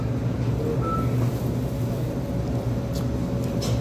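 Steady low mechanical hum with a constant faint tone above it, like running machinery. A few faint short clicks, about two and a half and three and a half seconds in, come from eating by hand.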